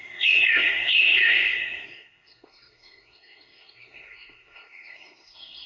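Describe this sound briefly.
Bird calls.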